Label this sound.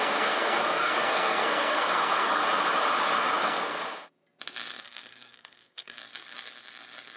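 torch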